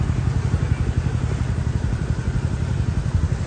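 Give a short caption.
A small engine running steadily with a fast, even low throb, plus a couple of faint ticks.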